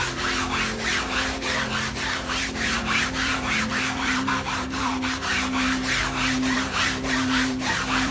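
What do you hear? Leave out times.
Soft sponge scrubbing a soapy cloth mouse pad in quick, even back-and-forth strokes: a rhythmic rubbing of wet foam over fabric, over a low steady hum.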